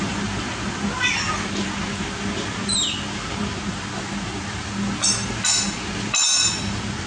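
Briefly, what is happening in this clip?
Baby monkey giving short, high-pitched squeaks and cries: a few faint ones, some gliding down in pitch.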